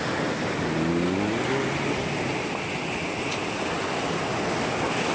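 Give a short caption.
Small waves washing onto a sandy beach: a steady rush of surf.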